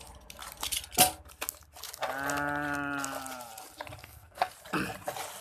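Plastic parcel wrapping being torn and crinkled by hand: short ripping and rustling sounds near the start and again near the end. In the middle comes one drawn-out voiced note, about a second and a half long, that rises slightly and falls back.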